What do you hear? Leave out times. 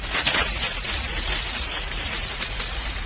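Diet Coke and Mentos eruption from a 2-liter bottle.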